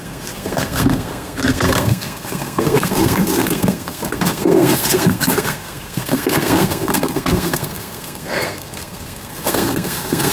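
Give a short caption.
A four-toed hedgehog rummages through wood-shavings bedding and pushes a cardboard toilet-paper tube about, making irregular rustling and scraping with sharp knocks and taps. The noise comes in uneven bursts with short pauses between them.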